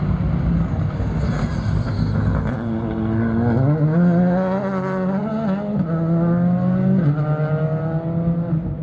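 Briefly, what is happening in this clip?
Racing cars' engines lapping a circuit, the note repeatedly falling and rising as the cars brake, shift and accelerate through corners.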